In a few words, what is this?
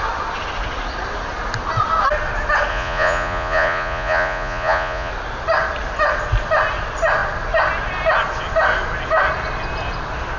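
goose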